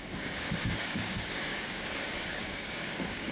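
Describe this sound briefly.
Creek water flowing as a steady rushing hiss, with a few faint, irregular low knocks.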